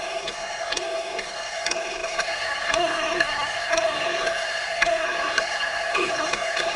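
MakerBot 3D printer's stepper motors whining in several steady tones that switch on, off and change pitch every fraction of a second as the extruder head traces the print, with light clicks between moves.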